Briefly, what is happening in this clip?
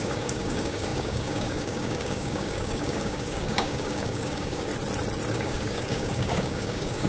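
Chicken thighs simmering in a soy, fish-sauce and lemon marinade in a frying pan, a steady bubbling as the sauce reduces, with a few sharp clicks.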